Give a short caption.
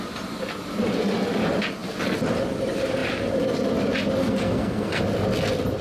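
Old Murray kid's go-kart being pulled across a concrete shop floor: its small wheels rumble and scrape, with rattles and clicks from the frame.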